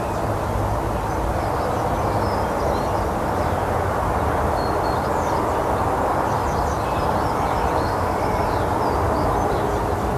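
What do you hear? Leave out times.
Outdoor ambience: small birds chirping faintly over a steady background hum.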